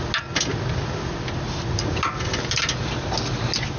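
Metal hand tools clinking against each other and the engine's front, as a handful of sharp separate clicks over a low steady hum.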